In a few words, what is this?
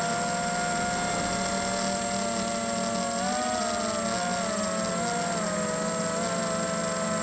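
quadcopter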